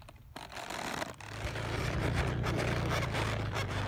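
Horse ridden at a walk, heard from the saddle: a steady low rumble of wind on the microphone sets in about one and a half seconds in, with scraping and rubbing of the new leather saddle and tack.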